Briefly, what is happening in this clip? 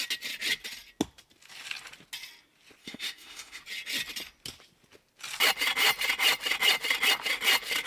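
Hand saw cutting through a log in bursts of quick back-and-forth strokes, with short pauses between bursts and a few sharp knocks of wood.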